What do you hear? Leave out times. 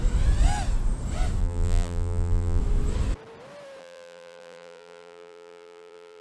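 Motors and propellers of an HGLRC Sector 5 v2 6S FPV racing quadcopter whining as it spins up at takeoff.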